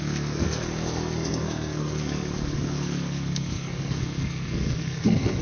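An engine hums steadily at a low pitch while a horse's hooves strike the arena footing in light clicks. A few loud low thuds come near the end.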